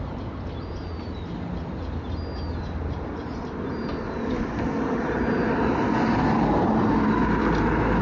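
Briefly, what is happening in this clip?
A two-unit Class 375 Electrostar electric train approaching.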